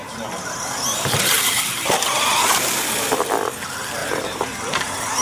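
Radio-controlled monster truck running over turf and wooden jump ramps, with sharp knocks about one and a half seconds in and again about four and a half seconds in.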